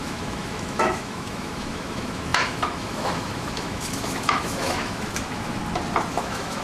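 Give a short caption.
Stirring in a large pot of vegetable curry, with irregular knocks and scrapes of the utensil against the pot over a steady sizzle.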